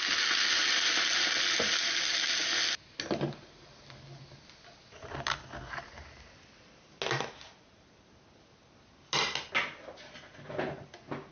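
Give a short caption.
Cooked rice sizzling and crackling on the hot oiled plates of a Moz DR800N waffle-and-nurungji maker as it crisps into nurungji.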